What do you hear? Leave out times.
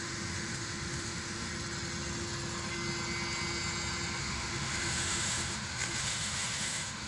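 Handheld die grinder running with a steady whine while its bit grinds out a port in a Homelite Super XL-130 chainsaw cylinder.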